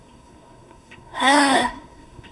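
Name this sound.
woman's voice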